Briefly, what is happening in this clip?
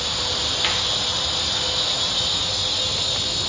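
Steady, high-pitched chorus of insects chirring in the forest.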